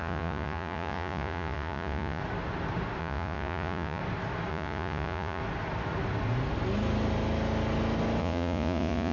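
Steady road and engine noise from a 1964 Ford F100 swapped to a Crown Victoria 4.6 V8. About two-thirds of the way in, the engine note rises sharply as the truck accelerates, then holds and climbs slowly while it pulls.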